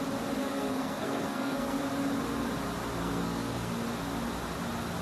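Steady rushing of a mountain waterfall, an even roar of falling water with no break.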